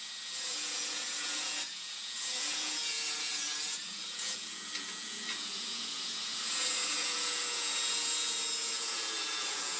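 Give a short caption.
Angle grinder with a cut-off disc cutting square steel tubing: a steady hiss with a high whine that sags and recovers in pitch as the disc bites, in several runs with short breaks between cuts.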